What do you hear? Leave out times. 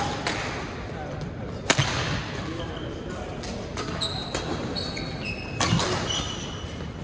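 Badminton doubles rally.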